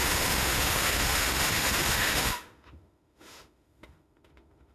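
Two cordless impact drivers, a Milwaukee M18 Gen 3 and a Ryobi PBLID02 brushless, hammering together as they drive lag bolts into stacked lumber. The rapid impacting cuts off about two and a half seconds in, followed by a few faint clicks.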